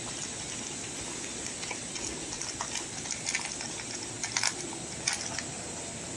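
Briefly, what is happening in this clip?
Shetland sheepdog puppy eating dry kibble from a plastic bowl.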